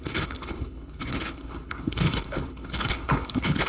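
Scissors cutting open a plastic mailer bag: the plastic crinkles and rustles in irregular bursts as the blades work through it, the loudest sharp crackle near the end.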